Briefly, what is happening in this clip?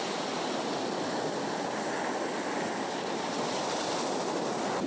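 Surf breaking and washing up a sandy beach: a continuous rushing that swells and eases as each wave comes in.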